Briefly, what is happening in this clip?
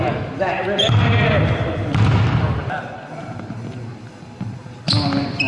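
Basketballs bouncing on a hardwood gym floor, many sharp knocks at an uneven pace, with short high sneaker squeaks and indistinct voices ringing in the large gym.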